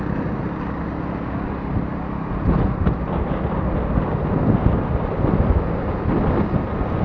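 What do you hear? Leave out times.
Moving motorcycle: wind buffeting the microphone in gusts over a steady engine hum and road noise.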